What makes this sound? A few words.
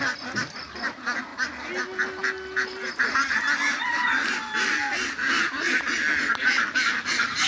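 duck flock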